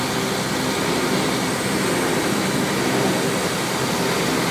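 Diesel engines of heavy construction plant, a telehandler and a drilling rig, running steadily, over a constant hiss.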